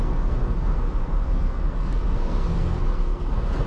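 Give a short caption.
R53 Mini Cooper S's supercharged 1.6-litre four-cylinder engine heard from inside the cabin, driven hard on track. The engine rises in pitch under acceleration.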